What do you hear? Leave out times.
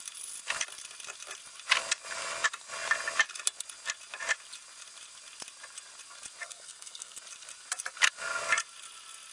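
Intermittent clinks and knocks of metal parts being handled while a lathe chuck is changed and its jaws reversed, coming in three short clusters over a faint hiss.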